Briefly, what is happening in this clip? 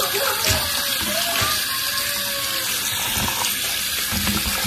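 Kitchen tap water running steadily onto tofu noodles in a plastic colander as they are rinsed by hand, with a few soft knocks as the hands press the noodles against the colander.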